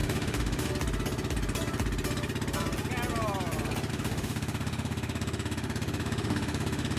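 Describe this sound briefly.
Outrigger boat's inboard engine running steadily under way, a loud, fast, even pulsing.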